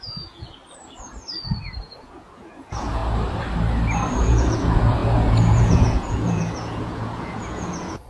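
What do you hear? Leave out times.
Woodland songbirds chirping and singing in short, quick whistled phrases, some falling in pitch.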